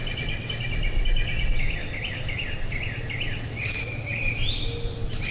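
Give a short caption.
Small songbirds singing and chirping in quick repeated trills, with scattered short clicks and a steady low hum underneath.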